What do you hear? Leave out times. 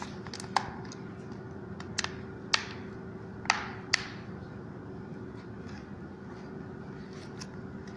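Plastic back cover of an Acer 8-inch tablet being pressed on by hand, its snap-fit clips latching with sharp clicks.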